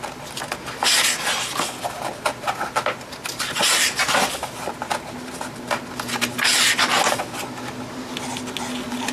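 Paper pages of a paperback colouring book being turned by hand, rustling in several short swishes a few seconds apart.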